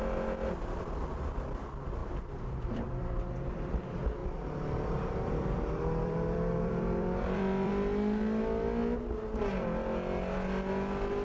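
Mazda MX-5 NC's four-cylinder engine on individual throttle bodies, heard from inside the open cockpit, driven hard on track. A gear change at the very start, then revs fall and hold low for a couple of seconds before climbing steadily. A quick upshift comes about nine seconds in, then the revs climb again.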